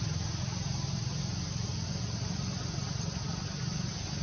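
Steady outdoor background noise: a low rumble with a steady high hiss over it, no distinct calls or knocks.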